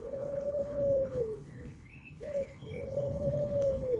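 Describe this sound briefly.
A dove cooing over and over in a steady rhythm.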